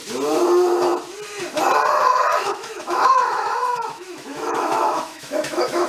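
A dog howling and whining in several short bouts, each call rising and falling in pitch.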